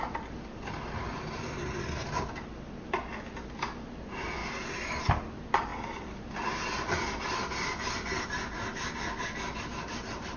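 Steel knife blade scraping along a wet coarse sharpening stone (Smith's Tri-Hone) in sharpening strokes, with a few sharp clicks as the blade is set down on the stone. A little over halfway through, the strokes turn quicker and more even, a steady back-and-forth rasp.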